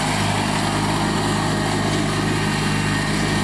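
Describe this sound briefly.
1987 John Deere 318 garden tractor's Onan twin-cylinder engine running steadily while the tractor is driven around.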